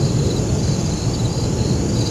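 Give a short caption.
Evening insect chorus: a steady high trill with a pulsing chirp beneath it, going on without a break.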